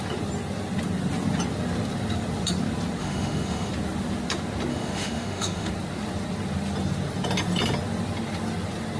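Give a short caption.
A steady low machinery hum, with scattered metallic clicks and knocks as a metal casting is set and adjusted in a lathe's four-jaw chuck.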